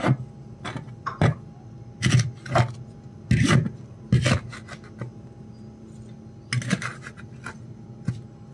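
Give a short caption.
Dried mud seal being scraped and knocked off a tandoor's metal lid with a hand-held blade, in irregular strokes with a couple of short pauses.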